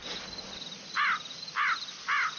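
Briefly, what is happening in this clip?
Nature-ambience sound for the logo card: a faint, even cricket-like chirping keeps up throughout.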